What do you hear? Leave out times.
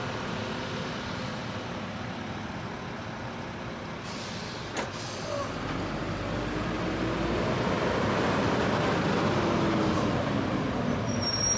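Mack LEU garbage truck's engine running steadily, with scattered knocks and clunks as refuse goes into its front hopper.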